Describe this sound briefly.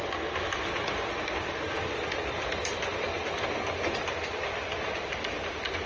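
H0-scale model train rolling along the track: a faint steady rolling sound with many small clicks from the wheels on the rails.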